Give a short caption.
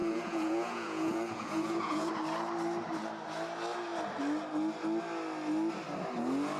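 BMW E36 drift car sliding in continuous circles around a cone. The engine is held high in the revs with a steady, slightly wavering note, and the tyres are skidding over the tarmac throughout.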